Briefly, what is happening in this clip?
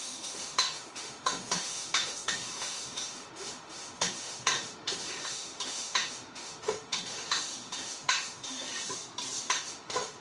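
Ladle stirring thin vermicelli noodles in hot oil in a nonstick pot, with frequent irregular clicks and scrapes of the ladle against the pot over a light sizzle, as the noodles start toasting.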